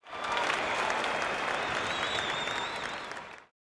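Audience applause, many hands clapping, with a high wavering whistle over it about halfway through, fading out shortly before the end.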